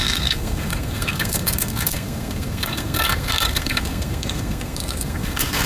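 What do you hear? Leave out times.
Scattered light clicks and small metallic clinks as an aluminium channel arm is handled and fastened onto a 3D-printed adapter on a robot actuator's output shaft, with a couple of brief scrapes of parts sliding against each other.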